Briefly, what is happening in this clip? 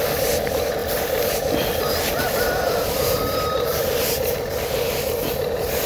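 Huina remote-control toy excavator running with a steady hum while it works its boom and bucket over a sand pile.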